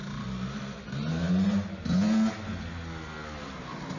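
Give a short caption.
1988 Cagiva WMX 125's two-stroke single-cylinder engine being ridden.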